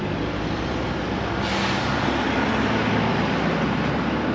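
Heavy truck engine running close by, a steady low hum with a rush of noise that grows louder about one and a half seconds in.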